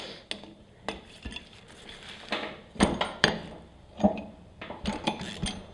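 Socket wrench and metal tools clinking and knocking against a steel C-clamp and a pressure washer pump's housing as its tight bolts are broken loose: scattered clicks, with a few louder knocks about two and a half to four seconds in.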